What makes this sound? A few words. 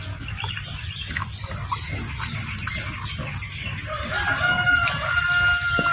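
rooster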